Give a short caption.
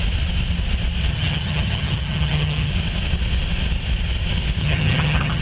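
Freight train of BNSF covered grain hopper cars rolling past, the wheels on the rails making a steady rumble.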